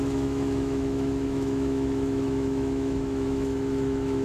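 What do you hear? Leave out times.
Speedboat engine running steadily under way, with a hum of wind and water.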